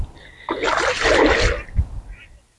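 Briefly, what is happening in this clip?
A person breathing hard and gasping: three breathy bursts.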